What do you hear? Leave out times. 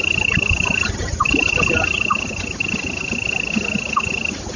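Animal calls outdoors.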